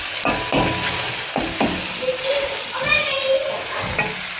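Diced chicken sizzling in oil and spiced tomato sauce in a frying pan while a wooden spoon stirs it, with a few sharp knocks and scrapes of the spoon on the pan, mostly in the first two seconds and once more near the end.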